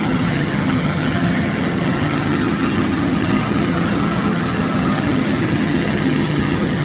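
Kubota DC-70 combine harvester's diesel engine running steadily as the machine drives through the rice: a constant, even drone that holds its pitch.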